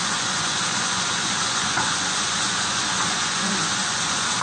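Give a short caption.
Chicken pieces sizzling steadily in a frying pan.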